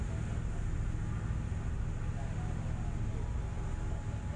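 Steady low rumble on the open deck of a moving passenger ship: wind buffeting the microphone, mixed with the ship's engine and the rush of the sea.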